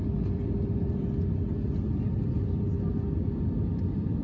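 Airbus A320-232 cabin noise on approach, heard from a window seat over the wing: the steady rumble and rush of its IAE V2500 engines and the airflow. A steady hum runs under it and fades out about three and a half seconds in.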